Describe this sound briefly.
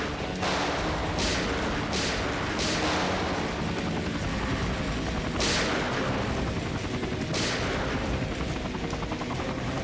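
Gunfire in a TV-drama shootout.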